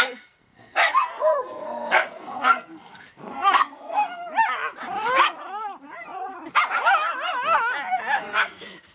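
Several miniature schnauzers barking, yipping and whining at once, with wavering whines overlapping short barks. It is a worked-up fuss from dogs unhappy at being left out of the front yard.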